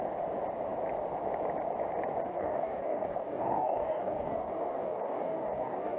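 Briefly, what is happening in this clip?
Steady rushing of creek water running through a rocky gorge, with a few faint ticks.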